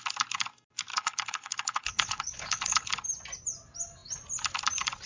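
Rapid computer-keyboard typing clicks in several quick runs, broken by short pauses, with a few bird chirps about three and a half seconds in.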